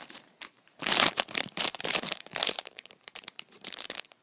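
Crinkly packaging being handled, rustling and crumpling in a string of irregular bursts that begin about a second in.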